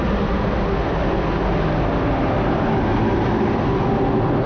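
Loud, steady noise of a cargo ship's engine-room supply fans running on the open deck, over a low machinery hum.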